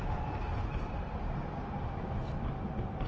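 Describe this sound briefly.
Street traffic under a steady low rumble.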